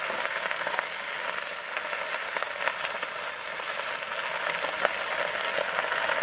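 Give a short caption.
A metal ladle scrapes and clanks against a wok as chopped garlic fries.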